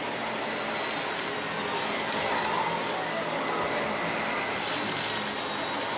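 Vacuum cleaner running steadily, with a few short clicks about two seconds in and again near the end.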